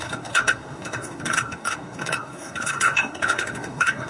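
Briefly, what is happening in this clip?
Metal screws clinking and small metal parts tapping as screws are picked from a cardboard box and threaded by hand into the crossbars of a metal pool table frame.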